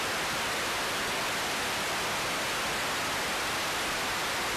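Loud, steady static hiss: an even, unchanging rush of noise with no tones, voices or rhythm in it.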